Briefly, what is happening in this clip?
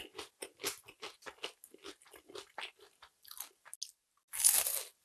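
Crisp bites and crunchy chewing of oranda, a Korean snack of small puffed grain bits bound in sticky caramel syrup.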